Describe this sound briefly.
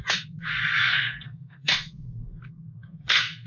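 Small magnetic balls clicking and snapping together as sheets of them are handled and joined, in irregular sharp clicks with a few short rattling clatters. A steady low hum runs underneath.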